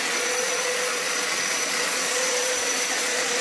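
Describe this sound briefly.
Hoover Power Scrub Deluxe carpet cleaner running on a hard floor with its hard-floor adapter fitted: the suction motor and spin-scrub brushes give a loud, steady rushing sound with a high whine.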